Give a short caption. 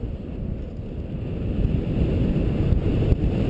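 Wind buffeting the microphone from the airflow of a gliding flight.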